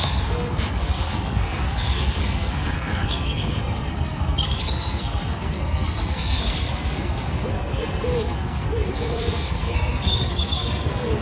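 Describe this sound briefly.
Outdoor ambience: a steady low wind rumble on the microphone.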